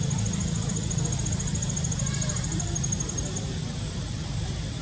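Outdoor ambience: a low steady rumble with a high, fast-pulsing insect trill through the first three and a half seconds.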